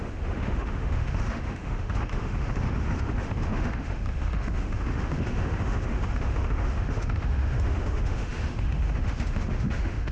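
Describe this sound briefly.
Wind noise on a GoPro's microphone mixed with the rumble and rattle of a downhill mountain bike running fast over wet dirt and rock, with frequent sharp knocks from bumps.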